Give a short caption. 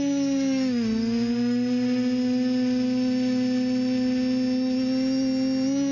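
TBS Discovery Pro quadcopter's brushless motors and propellers buzzing in a hover, heard through the camera mounted on its frame, with a thin high whine above the buzz.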